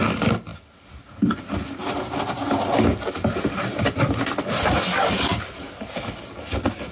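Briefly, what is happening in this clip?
Cardboard boxes handled and opened by hand: flaps and lids scraping and rubbing.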